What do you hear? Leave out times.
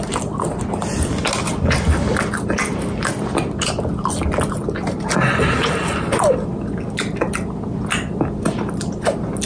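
Close-up chewing and crunching of a crispy fried chicken sandwich and French fries, a run of irregular sharp crunches and mouth clicks.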